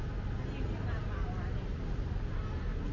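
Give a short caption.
Busy street ambience: a steady low rumble of road traffic, with faint voices of people nearby.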